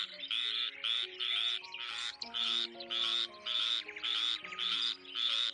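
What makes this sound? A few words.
frog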